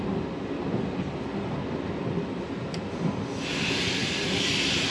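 Passenger train coaches rolling slowly past a station platform, heard from an open coach doorway: a steady low rumble. About three and a half seconds in, a steady high hiss joins it as the train slows.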